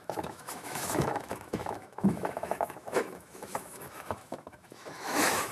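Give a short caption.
Cardboard packaging being handled and moved about: scattered knocks, scrapes and rustles.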